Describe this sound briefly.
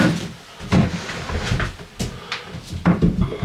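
Hard plastic parts of an AGANDE WC-B 500 compost toilet and its PVC vent-pipe fittings being handled and pushed together: irregular clacks and knocks, some sharp.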